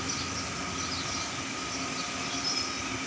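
Steady mechanical hum with a rushing noise underneath, and a few faint short high squeaks now and then.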